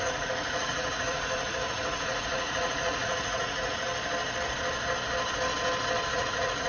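Electric stand mixer running at high speed, a steady motor whine with the whisk beating eggs and sugar in a steel bowl until the mixture gains air and structure.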